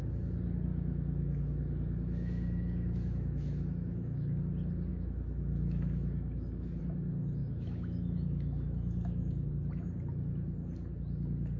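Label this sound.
boat engine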